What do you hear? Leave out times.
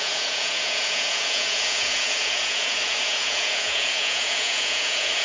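Hot-air plastic welding gun blowing a steady hiss of hot air through its speed tip while HDPE welding rod is fed into the seam.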